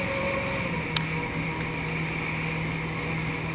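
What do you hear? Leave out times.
V8 engine of a tunnel-hull jet boat running under way, over a rush of wind and water.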